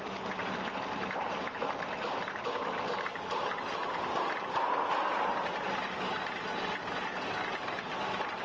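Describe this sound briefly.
Four-head spiral steel-wire scourer making machine running at speed: a steady, dense mechanical clatter of rapid clicks, with a faint steady low hum under it.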